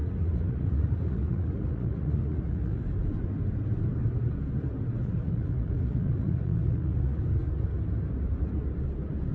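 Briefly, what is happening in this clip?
Steady road and engine rumble of a car driving along, heard from inside the cabin.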